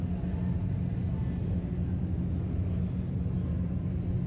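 Rubber-tyred Montreal Metro train running slowly through the station, a steady low rumble and hum heard from on board.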